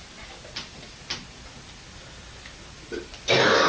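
Chalk on a blackboard: two light taps about a second in, then near the end a loud, rough burst of noise about half a second long, broken once.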